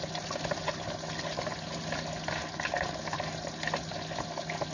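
A spoon stirring and scraping in a pot of simmering stew as tomato paste is worked in, with small clinks over a steady simmer and one louder knock about three seconds in.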